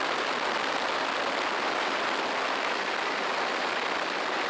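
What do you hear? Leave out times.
Motorcycle riding along a road: a steady rush of wind and road noise with the engine running underneath, heard from a handlebar-mounted camera.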